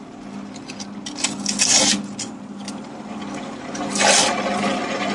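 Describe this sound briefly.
Handling and peeling vegetables by hand: repeated rustling and scraping of onion skin and food.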